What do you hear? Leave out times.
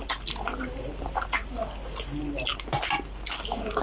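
Two people chewing and biting food, including chicken feet: a run of irregular small wet clicks and crunches.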